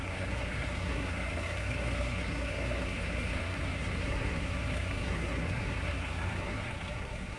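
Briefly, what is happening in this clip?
Tractor engine driving a multicrop thresher as crop sheaves are fed into it: a steady, loud mechanical drone of engine and spinning threshing drum.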